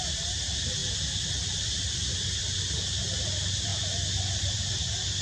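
Steady high-pitched drone of an insect chorus, unchanging throughout, with a low hum beneath it.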